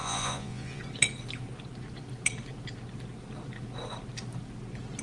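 Metal fork clicking and scraping against a ceramic bowl of pasta, a handful of light clicks about a second apart, with quiet chewing over a low steady hum.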